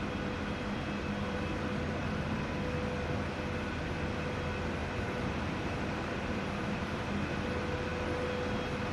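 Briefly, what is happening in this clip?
Steady drone of heavy industrial machinery: a continuous rumble with several steady hum tones layered over it.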